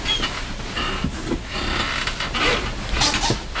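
Handling and movement noise as a person reaches off to one side and picks up a mobile phone: an uneven, noisy rustle with a few faint scrapes near the end.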